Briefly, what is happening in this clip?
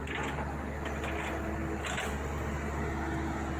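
Mini crawler excavator's diesel engine running steadily as it digs wet peat, with scattered short knocks and scrapes from the bucket and arm working the soil.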